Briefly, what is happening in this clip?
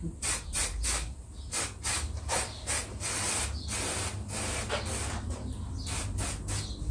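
Aerosol can of spray adhesive spraying onto a plywood panel.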